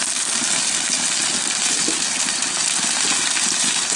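Hot oil sizzling in a cast iron skillet on a very hot grill: a steady hiss with faint scattered crackles, the oil hot enough to be smoking.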